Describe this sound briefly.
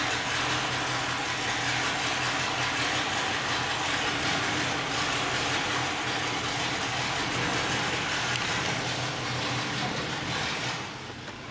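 Lifted pickup truck's engine running loudly and steadily in a concrete parking garage.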